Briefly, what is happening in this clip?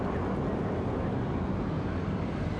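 A steady low rumble.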